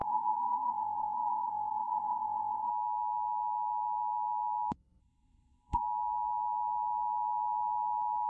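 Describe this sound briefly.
Emergency Alert System attention signal: a loud, steady two-tone beep.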